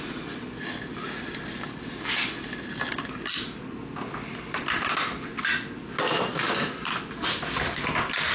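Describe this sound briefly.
Irregular clicks and light clinks of hand tools and plastic parts during the teardown of a Stihl MS462 chainsaw: a long screwdriver working the housing screws and the plastic shroud and parts being handled.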